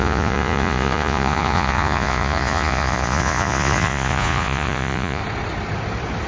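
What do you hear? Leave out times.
A motor vehicle's engine running steadily.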